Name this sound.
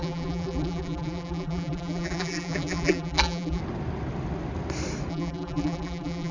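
room tone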